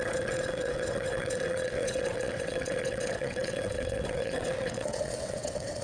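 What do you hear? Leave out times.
Copper(II) nitrate solution boiling down in a glass test tube over an alcohol lamp flame.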